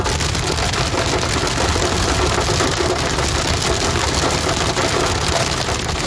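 Hail and rain hitting a car's roof and windscreen, heard from inside the cabin as a dense, steady patter of small impacts over the car's road noise.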